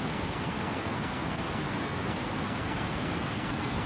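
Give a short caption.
Flood-swollen river rushing fast over its banks and through white water: a steady, unbroken noise of moving water.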